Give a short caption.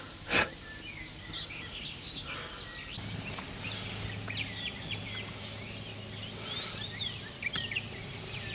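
Songbirds chirping and warbling throughout.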